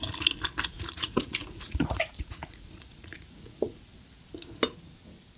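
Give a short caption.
Close-miked eating.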